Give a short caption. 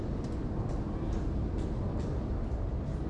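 Busy train-station concourse ambience: a steady low rumble with frequent sharp clicks and taps of footsteps on a hard floor.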